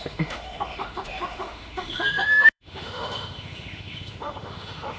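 Farmyard chickens clucking in short calls. Just before the middle, a louder rising call is cut off abruptly, followed by a moment of silence before the clucking resumes.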